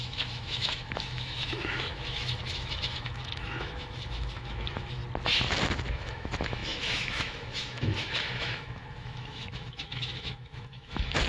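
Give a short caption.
Rubber-gloved hands working on an open engine cylinder head, making scattered small clicks and rustling over a steady low hum.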